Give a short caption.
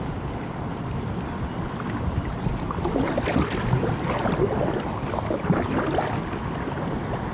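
Kayak paddle strokes splashing and river water washing against a kayak's hull, with wind on the microphone.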